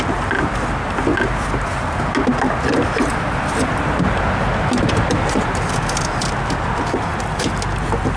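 Honda CR-V tail light housing being handled and pushed back into place: irregular hard plastic clicks and knocks, clustered a couple of seconds in and again around five seconds.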